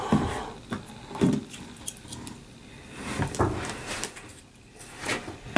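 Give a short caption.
Unboxing handling of a MacBook Pro's cardboard box and packing.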